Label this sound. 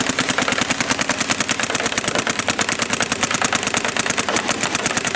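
paintball marker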